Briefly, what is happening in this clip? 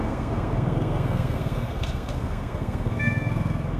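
Street traffic: car engines passing at low speed over steady road noise.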